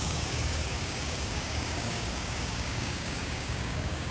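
Waterfall rushing steadily, a dense hiss of falling water that fades slightly toward the end.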